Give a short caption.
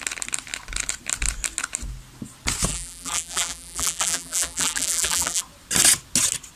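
Scratching and rapid tapping on a roll-on deodorant bottle.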